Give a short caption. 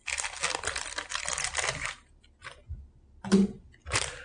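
Thin plastic bag crinkling while a camera battery is unwrapped.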